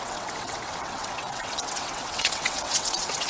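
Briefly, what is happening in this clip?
Water poured from a watering can splashing onto a car's roof and side windows and trickling down the glass and paintwork, a steady splatter dotted with sharp drip splashes.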